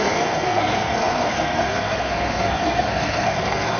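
Insects buzzing steadily outdoors, a continuous high-pitched chirring with a lower hum beneath it.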